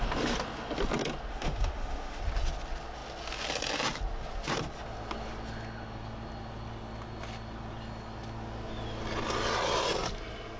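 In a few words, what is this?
scraper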